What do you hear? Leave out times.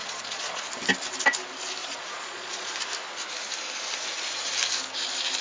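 Foam gun spraying expanding polyurethane foam.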